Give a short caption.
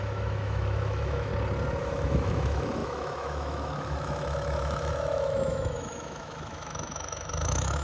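Ford 7740 tractor's turbo diesel running hard under load while it works the soil.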